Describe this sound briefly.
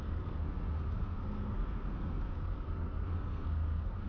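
Car cruising at highway speed, heard from inside the cabin: a steady rumble of tyres on the road with engine hum.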